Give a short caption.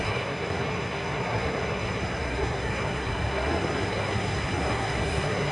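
Metro train braking into a station.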